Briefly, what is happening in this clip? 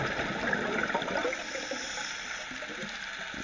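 Scuba diver breathing through a regulator underwater.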